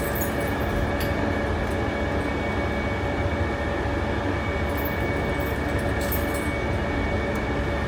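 New Taipei Metro Circular Line train running along elevated track, heard from inside: a steady rumble of wheels on rail with a constant whine. Brief high-pitched clicks come near the start and again about four and a half to five and a half seconds in.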